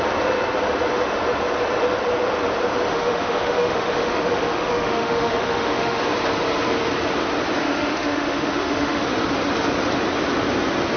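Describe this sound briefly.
600 hp Challenger MT875E track tractor working under load as it pulls a Wishek 862NT disc through soil and tall, thick weeds: a steady drone with a held, slightly wavering mid-pitched whine.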